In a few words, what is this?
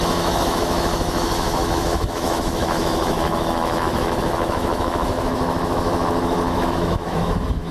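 helicopter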